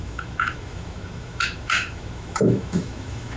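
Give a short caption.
Handling noise.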